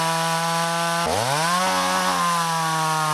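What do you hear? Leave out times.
Poulan-built Craftsman 2.0 chainsaw's two-stroke engine revving up and running at high revs while cutting through a log.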